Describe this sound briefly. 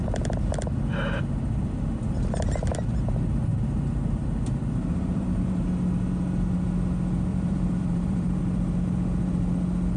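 Truck's diesel engine droning with road noise, heard inside the cab while descending a grade.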